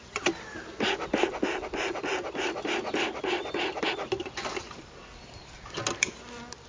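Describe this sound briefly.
Honey bees buzzing around the hive while a bee smoker is being lit by hand, with clicks and rustling in two stretches.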